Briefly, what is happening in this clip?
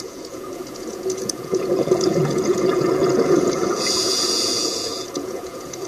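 Scuba diver breathing through a regulator underwater: short sharp hisses of inhaled air alternate with bubbly rumbles of exhaled air. About four breaths.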